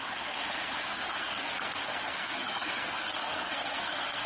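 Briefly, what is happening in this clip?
Small rocky forest stream running steadily, a continuous rushing of shallow water over stones.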